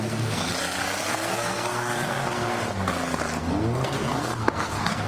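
Several six-cylinder demolition derby car engines revving together, their pitches rising and falling as the cars accelerate and collide, with one sharp bang of a hit near the end.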